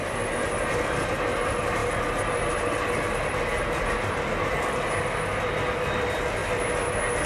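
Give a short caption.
O scale model train (an MTH RS-3 diesel locomotive with a long string of freight cars) running on MTH ScaleTrax track: a steady rumble of wheels rolling on the rails, with a faint motor hum.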